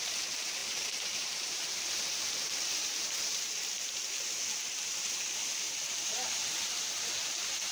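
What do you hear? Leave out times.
Steady rush of a forest stream splashing and cascading over rocks.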